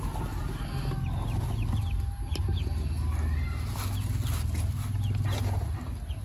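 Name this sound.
duckling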